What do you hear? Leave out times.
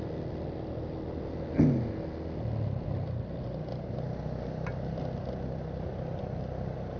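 Motorcycle engine running steadily while riding on the road.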